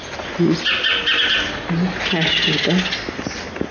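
A small bird chirping in the background: a run of quick high notes about a second in, then a short trill.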